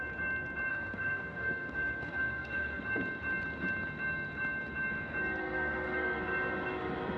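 Grade-crossing warning bell ringing steadily while the horn of an approaching train sounds in the distance, starting again about five and a half seconds in.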